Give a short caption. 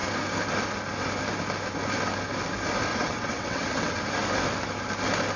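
Handheld sparkler burning with a steady fizzing hiss and fine crackle, over a constant low hum.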